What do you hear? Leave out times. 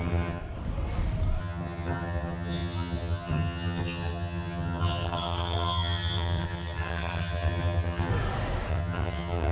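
Indoor volleyball play in a large, echoing hall: the ball is struck and bounces, and players' voices call out over the court.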